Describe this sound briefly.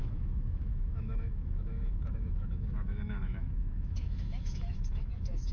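Car driving on a rough unpaved road, heard from inside the cabin: a steady low rumble of engine and tyres.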